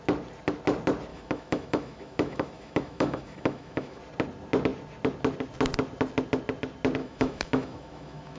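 Chalk tapping on a blackboard while words are written: a quick, irregular run of short taps that stops near the end.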